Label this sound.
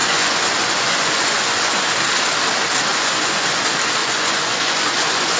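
rain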